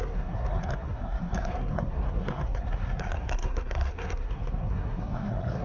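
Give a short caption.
Steady, loud wind rush on a bicycle-mounted GoPro's microphone while riding along a road.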